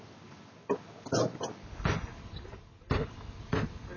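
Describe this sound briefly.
Basketball bouncing on a paved driveway: about ten sharp slaps at uneven intervals.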